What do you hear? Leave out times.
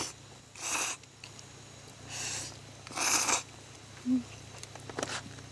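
Camp cooking and eating sounds over several cuts: packaging crinkling and tearing with light clicks and knocks.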